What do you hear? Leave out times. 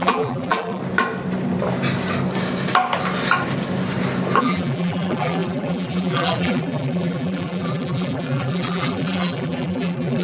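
Sharp knocks on wood.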